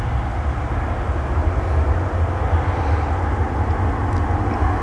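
Boeing 767-200 twin-jet airliner's engines at takeoff thrust just after liftoff, a steady low rumble as it climbs away.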